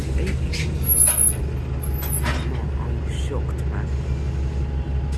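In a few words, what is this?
bus engine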